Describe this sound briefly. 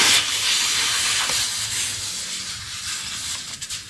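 Air hissing out of a motorcycle tyre's open valve stem, core removed, as the valve core is put back in with a valve tool.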